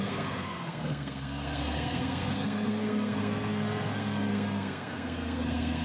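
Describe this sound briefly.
Caterpillar D6R XL bulldozer's diesel engine running under working load. Its engine speed sags and picks up again several times as the machine works the blade.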